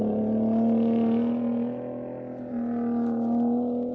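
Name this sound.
truck engine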